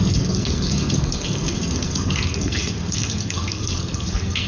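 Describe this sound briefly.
Kitchen tap running into a stainless-steel sink, the water splashing over hands rinsing a monkey's foot under the stream.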